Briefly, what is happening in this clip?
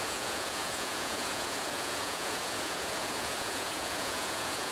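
Steady rush of a small waterfall splashing down a rock face, a constant, unchanging roar of falling water.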